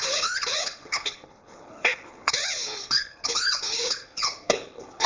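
Green JW Pet iSqueak rubber ball squeaking over and over as a dog bites down on it. The squeaks come in a quick, irregular series, each rising and falling in pitch, with a few short pauses.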